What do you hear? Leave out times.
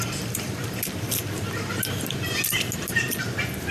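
Mouth sounds of a girl biting and sucking on a lemon half: irregular wet clicks and smacks.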